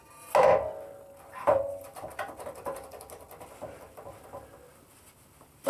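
Steel side stand of a BMW R1150GS being swung on its pivot by hand, likely to work in fresh oil. Metal clanks, each with a short ring, come about half a second in and again near two seconds. Lighter clicks follow, and there is one more clank just before the end.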